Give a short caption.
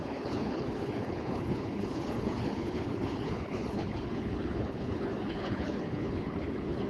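Double-stack container well cars of a freight train rolling past: a steady rumble of steel wheels on rail.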